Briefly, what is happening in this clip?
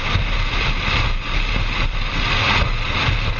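Offshore powerboat running at speed across open water: a steady engine drone under a heavy rush of wind and water noise over the deck-mounted microphone.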